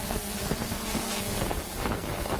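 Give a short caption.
Multirotor drone's motors and propellers humming steadily, heard from the drone's own camera.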